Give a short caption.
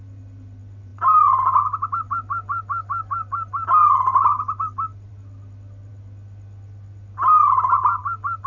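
Local zebra dove (perkutut) singing in the 'warung kebek' style.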